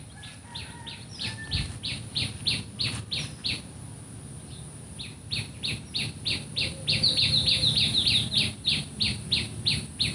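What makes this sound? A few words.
bird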